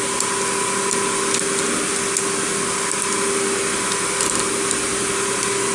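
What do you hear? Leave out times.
Light, irregular plastic clicks and ticks from the jointed parts of a Transformers action figure's leg being handled, folded and fitted together, over a steady background hum.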